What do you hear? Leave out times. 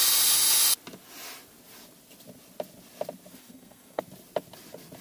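Cordless drill drilling screw holes in a car's centre console.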